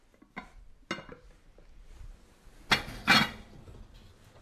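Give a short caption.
A lidded stoneware bread baker being loaded into an oven: a few metallic clanks with a brief ring from the oven rack and door.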